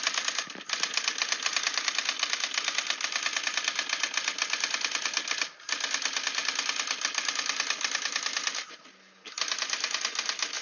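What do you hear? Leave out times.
Brother daisywheel printer printing.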